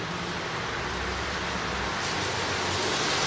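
A car approaching on a rain-wet road, its tyre hiss growing steadily louder. Under it is a low rumble that drops away a little past halfway.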